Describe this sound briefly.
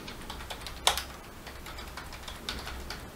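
Computer keyboard keystrokes, faint and irregular.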